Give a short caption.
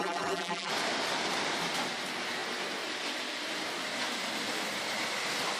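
Postwar Lionel O-gauge toy trains running on three-rail tinplate track.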